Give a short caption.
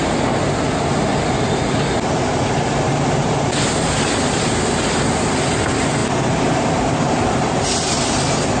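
Steady drone of workshop machinery. A compressed-air spray gun hisses over it in bursts.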